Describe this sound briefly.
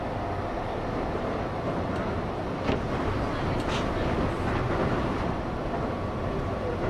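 Keihan electric train running at speed, heard from inside the leading car: a steady rumble of wheels and running gear, with a few sharp clicks.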